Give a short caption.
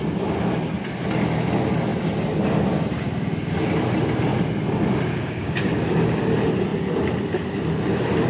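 Concrete mixer running steadily, its drum turning with a constant hum, with scrapes and clinks of crushed stone being scooped into buckets over it.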